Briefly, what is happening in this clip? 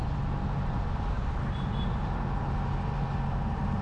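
Steady drone of a moving vehicle's engine, with road and wind noise, at an even speed.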